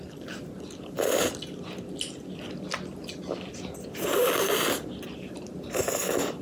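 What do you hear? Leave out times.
Instant ramen noodles being eaten close to the microphone.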